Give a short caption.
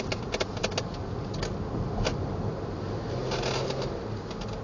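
Cabin noise inside a 2010 Ford Flex AWD Turbo on the move: steady engine and road noise.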